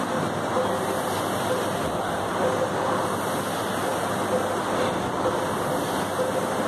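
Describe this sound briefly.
Air-resistance rowing machine's flywheel fan spinning under a rower's hard strokes: a steady rush of air that swells and eases slightly with the strokes.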